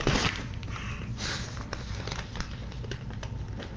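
A paper flyer rustling and crinkling in short bursts as a baby grabs and handles it.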